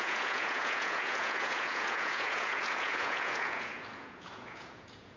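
Audience applauding, dense and steady, then dying away about three and a half seconds in to a few scattered claps.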